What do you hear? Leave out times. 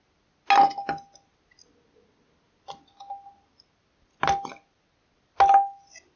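Lumps of charcoal set into the open cast-iron body of an old charcoal iron with pliers, clinking against the metal. There are four separate clinks, each with a short ring.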